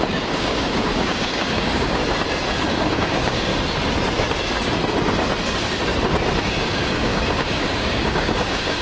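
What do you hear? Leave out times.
Freight cars of a long mixed freight train rolling past close by, their wheels running on the rails in a loud, steady rumble.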